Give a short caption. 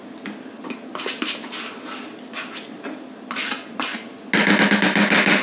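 A metal spoon scraping cream cheese out of a plastic tub.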